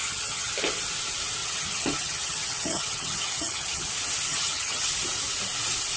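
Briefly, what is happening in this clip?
Onion, garlic and ginger paste with turmeric sizzling in hot mustard oil in a nonstick kadai as it is sautéed, stirred with a wooden spatula. A steady frying hiss, with a few sharp clicks of the spatula against the pan.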